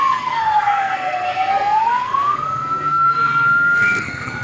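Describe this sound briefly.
Fire truck siren wailing.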